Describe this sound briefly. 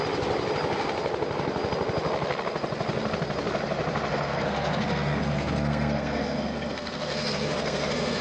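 Turbine-powered Hiller helicopter flying low past with a long-line sling load, its rotor and engine running steadily. The pitch sweeps up and down as it passes back and forth, over a high steady whine.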